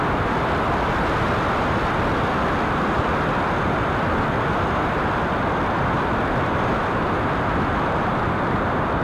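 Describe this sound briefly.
Steady, loud rushing of airflow and a 70mm electric ducted fan, picked up by the camera inside the canopy of a radio-controlled jet in flight.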